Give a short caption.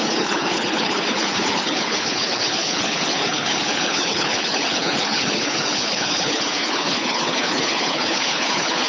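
Go-kart engines running around an indoor track, a continuous engine drone that swells and eases in loudness as the karts come round and move away.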